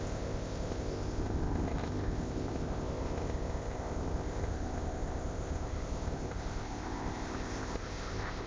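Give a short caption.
Go-kart driven at speed around a track, heard from on board: a steady motor note that rises and falls through the laps over a heavy low rumble.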